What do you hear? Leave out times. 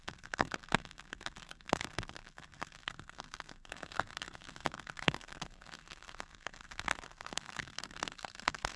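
Rain falling on the eVent fabric of a Rab Ridge Raider hooped bivy, heard from inside: a dense, uneven crackle of drops hitting the shell close overhead.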